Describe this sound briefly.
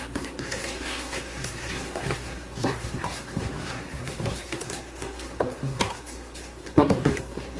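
Metal spoon scraping and knocking against a plastic mixing bowl as sugar, margarine and eggs are stirred together by hand into a cream, in irregular short scrapes and taps over a low steady hum.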